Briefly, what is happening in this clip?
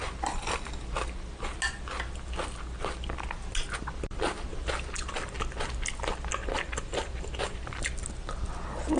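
Close-miked chewing and wet mouth sounds of a person eating creamy rice-cake tteokbokki and noodles: a steady run of small clicks and smacks.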